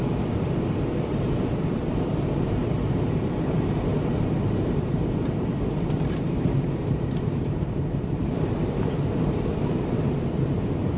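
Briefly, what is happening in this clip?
Steady cabin noise inside an Airbus A320-232 airliner in descent: the low rumble of airflow over the fuselage and wing mixed with the drone of its IAE V2500 turbofan engines, with a steady low hum.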